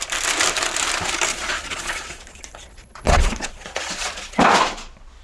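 Paper packing rustling and crinkling as newspaper wrapping and a model kit's instruction sheet are handled, with a soft thud about three seconds in and a louder rustle a second or so later.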